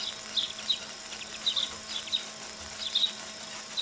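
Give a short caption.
Small birds chirping.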